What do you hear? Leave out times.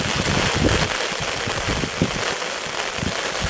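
Steady rain falling on paddy water and grass, an even hiss.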